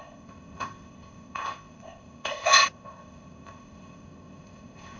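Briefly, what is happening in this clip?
Kitchenware being handled on a countertop: a handful of separate clinks and knocks.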